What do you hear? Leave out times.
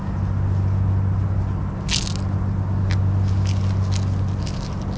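Kittens scrabbling and pouncing after a feather wand toy on concrete, rope and netting: scattered light scrapes, taps and rustles.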